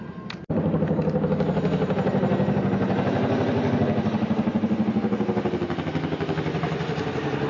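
Boeing CH-47 Chinook tandem-rotor helicopter flying low overhead, its rotors beating in a loud, rapid, steady chop that starts abruptly about half a second in. Before it, a brief high-pitched shout.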